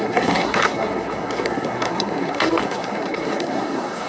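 Magicycle 52V fat-tire e-bike riding along rough, cracked asphalt: steady tire and road noise from the 4-inch tires, a faint steady whine from the hub motor in the second half, and a few sharp clicks, one about a second in and a pair near the middle.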